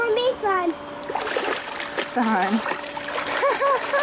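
Water splashing in a swimming pool for about a second, starting just over a second in, amid children's high-pitched wordless calls.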